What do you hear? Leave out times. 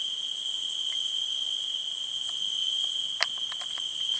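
Night insects, crickets, chirring in a steady, continuous high-pitched chorus that never breaks, with a few scattered sharp clicks.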